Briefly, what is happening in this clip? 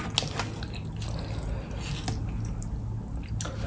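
Bare hands tearing apart a whole fish in thick spicy gravy: wet squishing and small crackles.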